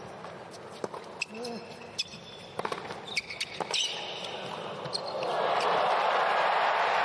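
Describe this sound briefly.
Tennis rallies on a hard court: repeated sharp racket strikes and ball bounces, with crowd applause and cheering swelling up after points and cutting off suddenly.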